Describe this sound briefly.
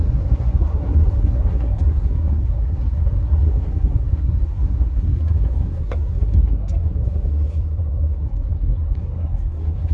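Camping-car engine and road rumble heard from inside the cab as it drives slowly up into a car ferry, a steady low drone with a few short knocks.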